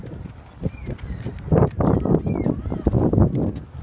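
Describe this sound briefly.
Gulls calling overhead.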